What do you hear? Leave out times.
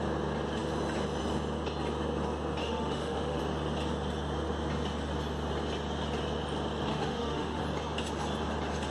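Steady running rumble and hum of a train heard from on board, at an open doorway as it pulls out.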